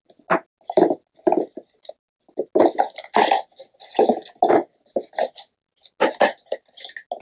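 Candies being put into a small cardboard gift box by hand: a string of short, irregular rustles and taps.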